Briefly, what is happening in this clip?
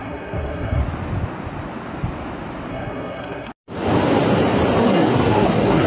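Steady outdoor wind with low rumbles on the microphone.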